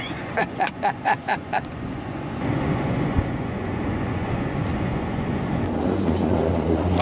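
Steady road and engine rumble inside a pickup truck's cab as it drives, opening with a quick run of about six short sharp sounds; a steady low hum comes in about six seconds in.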